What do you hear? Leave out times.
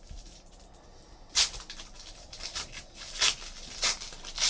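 Hands handling a cardboard trading-card box, pulling packs out with a few knocks.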